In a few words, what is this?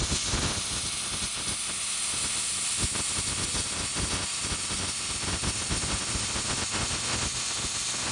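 welder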